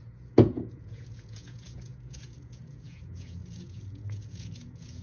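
Florida water being put on from its bottle: a sharp knock about half a second in, then a string of short, irregular hissing bursts as the cologne is applied.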